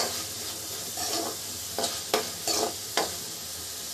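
A steel spoon scraping and stirring chopped onion and capsicum around a metal kadai, about half a dozen strokes, over a steady sizzle of the vegetables frying in butter and oil. Near the end only the sizzle goes on.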